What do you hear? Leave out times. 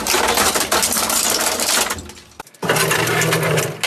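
Twin-shaft industrial shredder grinding up a printer: the plastic casing and metal frame crack, crunch and snap between the cutter discs over the machine's low hum.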